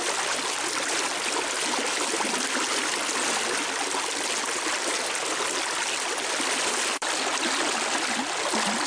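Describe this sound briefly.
Flowing river water running steadily.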